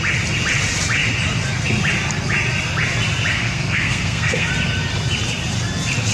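A buzzy animal call, each about half a second long, repeated in a steady rhythm about once a second.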